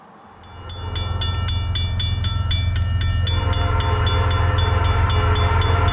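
Vintage Safetran railroad crossing bell starting to ring about half a second in, struck about four times a second with a bright metallic ring over a heavy low hum: the crossing signal warning of an approaching train. About three and a half seconds in, further steady lower tones join beneath the strikes.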